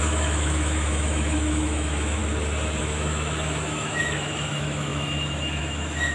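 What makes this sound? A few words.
truck engine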